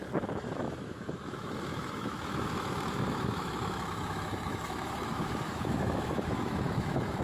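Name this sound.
tractor engine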